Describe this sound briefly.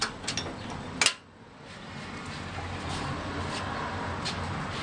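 Cast-iron crank flange being worked off a table saw's handwheel shaft.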